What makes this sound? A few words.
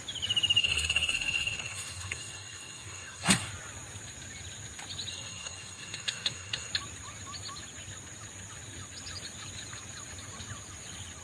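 insects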